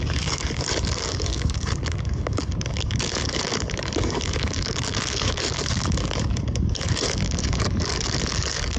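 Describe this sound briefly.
Irregular crinkling and crackling rustle close to the microphone, with a low wind rumble underneath throughout.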